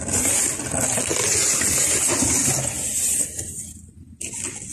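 Rustling and crinkling of packaging being handled: one long spell, then a short second one near the end.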